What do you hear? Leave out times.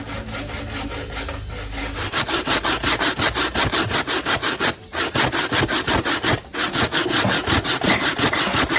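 Coconut flesh being grated by hand on a flat stainless-steel grater over a metal bowl, with quick, even rasping strokes. This is fresh coconut grated for coconut milk.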